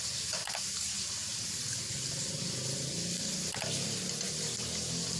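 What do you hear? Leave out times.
A puppy lapping and slurping watery food from a metal bowl, with a few sharp clicks against the bowl.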